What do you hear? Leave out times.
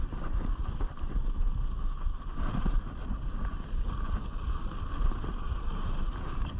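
Wind buffeting a chest-mounted action camera's microphone while a full-suspension mountain bike rolls fast down a dirt bike-park trail, with tyre noise and scattered knocks and rattles from the bike over rough ground.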